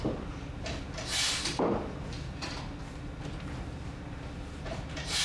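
Steady workroom hum with a few light knocks and handling sounds. A short hissing rustle comes about a second in, with a dull knock just after, and another rustle comes near the end.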